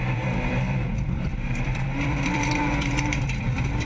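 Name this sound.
race car engine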